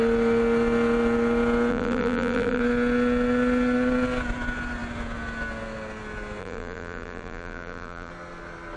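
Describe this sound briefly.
Yamaha RD400's air-cooled two-stroke twin heard from the rider's seat on the move.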